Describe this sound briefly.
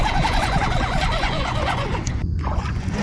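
Fishing reel being cranked in with a steady whirring retrieve.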